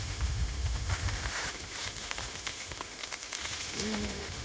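Aluminium-foil food packets crinkling and metal tongs clicking as the packets are moved and stacked on a charcoal grill, a busy run of small crackles and ticks.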